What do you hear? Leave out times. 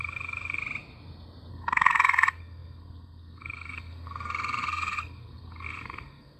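Frog calling: about fifteen short trilled calls, irregularly spaced, the loudest ones very close and others fainter. A steady low hum runs underneath.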